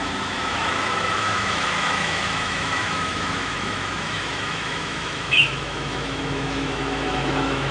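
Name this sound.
vehicle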